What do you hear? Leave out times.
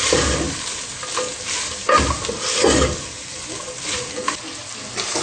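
Meat frying in an aluminium pot as it is stirred: steady sizzling with scraping and sharp clinks against the pot.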